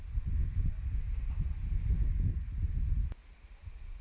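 Wind buffeting the microphone outdoors: a loud, gusty low rumble that drops away sharply with a click a little past three seconds in.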